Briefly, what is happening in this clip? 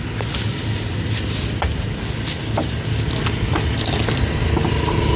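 Street ambience: a steady low rumble of traffic and wind.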